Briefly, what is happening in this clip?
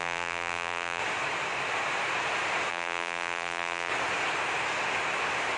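A steady, even hiss, with no separate sounds standing out from it.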